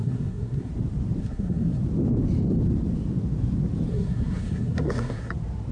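Wind buffeting the camera microphone: an uneven low rumble, strongest about halfway through, with a few light clicks near the end.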